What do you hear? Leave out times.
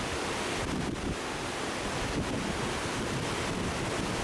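Steady rushing of a creek running fast and turbulent below a low dam, swollen and muddy after rain.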